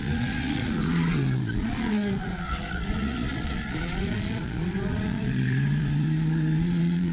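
Toyota Corolla drift car's four-cylinder engine revving, the revs dropping and climbing again several times, then rising and holding high near the end, with tyres skidding and squealing as the car slides.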